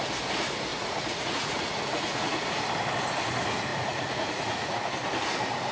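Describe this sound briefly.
Container freight train hauled by an EF210 electric locomotive passing through the station: a steady loud rumble of wheels on rail with a rapid clatter of clicks over the rail joints.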